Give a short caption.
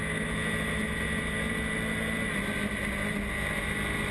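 Honda CBR1000RR's inline-four engine heard onboard at track speed.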